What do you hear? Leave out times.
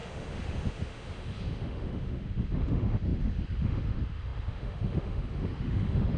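Wind buffeting the microphone in gusts, over the rush of sea and water along the hull of a sailboat running downwind in a strong breeze.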